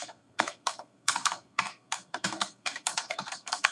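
Typing on a computer keyboard: a quick, irregular run of keystrokes with short pauses between groups, as a name is typed into a text field.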